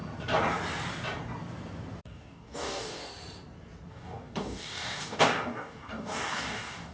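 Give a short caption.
Irregular knocks, clanks and short scraping bursts from a vertical leg press loaded with weight plates as it is worked.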